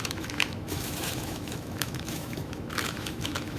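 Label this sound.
plastic bag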